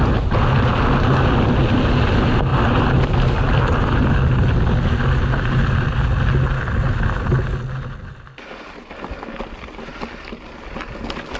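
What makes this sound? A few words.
wind noise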